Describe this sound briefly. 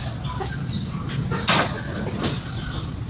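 Steady high-pitched trilling of insects.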